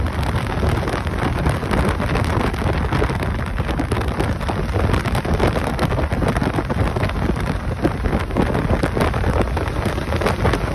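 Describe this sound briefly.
Wind buffeting the microphone over the steady drone of a motorcycle riding at speed, with tyre and road noise.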